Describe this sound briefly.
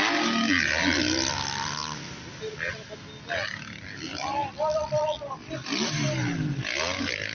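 Motocross dirt bikes racing round the track and over the jumps, their engines revving over and over, the pitch rising and falling as the riders open and close the throttle.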